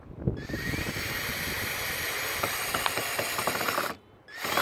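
Cordless drill with a Phillips screwdriver bit driving a screw through a plastic solar-light base into a wooden railing. The motor runs for about three and a half seconds, stops, then gives one short burst near the end.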